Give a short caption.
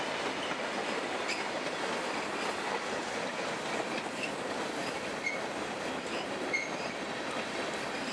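Freight cars of a fast-moving Georgia Central train rolling past close by: a steady rumble of steel wheels on rail with clicking over the rail joints and a few brief high wheel squeaks.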